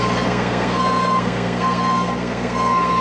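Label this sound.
excavator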